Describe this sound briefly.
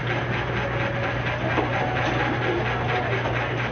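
Steady mechanical background noise: a low hum with a faint, evenly repeating clatter.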